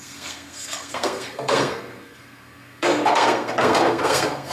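A sharp knock about one and a half seconds in, then a stretch of knocks and clatter from tools and metal parts of a kerosene torpedo heater being handled during reassembly.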